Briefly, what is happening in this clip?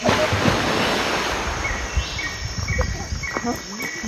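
Birds calling around a forest lake.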